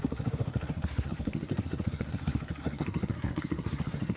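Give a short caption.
2008 Yamaha YFZ450 quad's single-cylinder four-stroke engine idling with a rapid, steady beat.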